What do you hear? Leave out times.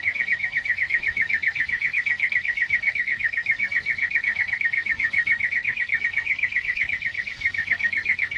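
European greenfinch (flurya) singing a long, unbroken trill of rapid repeated notes at an even pitch.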